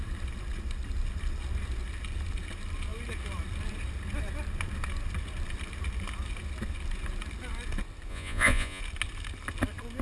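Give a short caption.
Steady low rumble of wind and tyre noise on a moving action camera's microphone as mountain bikes roll along a track, with riders' voices faintly at times.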